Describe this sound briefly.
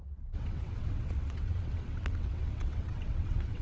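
Heavy typhoon rain pouring down, a dense steady hiss dotted with sharp drop impacts.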